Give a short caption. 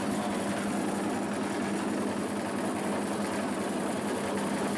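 Commercial bakery bread slicer running with its rows of reciprocating saw blades cutting through a loaf. A loud, even mechanical noise over a steady low hum.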